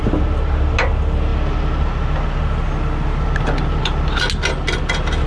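Heavy rotator tow truck's diesel engine idling steadily. There is a sharp metal click about half a second in, and a run of clinks and rattles from steel shackles and wire rope being handled around three and a half to four and a half seconds in.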